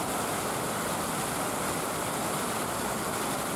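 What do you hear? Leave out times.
A steady, even rushing noise that holds unchanged throughout, with no distinct calls, knocks or other events in it.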